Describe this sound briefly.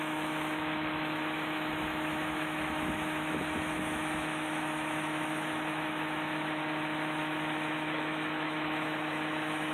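Bucket truck's engine and hydraulic system running steadily while the boom is moved, a hum of several even tones.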